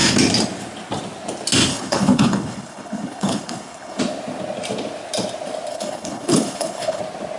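Utility knife cutting through sheetrock: a few short, faint scraping strokes and knocks, the sharpest about a third of a second and one and a half seconds in, over a faint steady hum.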